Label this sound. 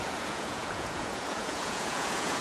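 sea waves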